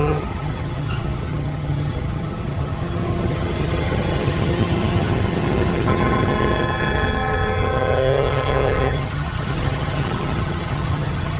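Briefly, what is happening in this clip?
Heavy diesel tractor-trailers running slowly through a tight curve, their engines a steady low rumble.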